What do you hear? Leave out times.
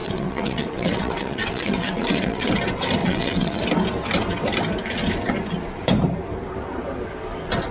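Metal spatula scraping and clinking against a wok in quick strokes as noodles are stir-fried with sauces, over a steady low rumble.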